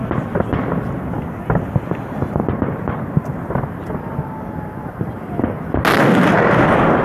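Holiday fireworks salute: a run of sharp bangs as shells burst overhead. About five and a half seconds in, a much louder, dense crackling burst lasts about a second and a half.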